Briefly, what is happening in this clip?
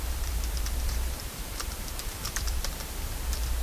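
Typing on a computer keyboard: scattered, irregular keystroke clicks over a steady low hum.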